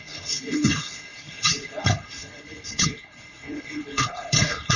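Popcorn kernels popping in a covered pot, the pops ticking against the glass lid over a faint sizzle of hot oil. The pops are irregular and sparse at first, then come quicker near the end.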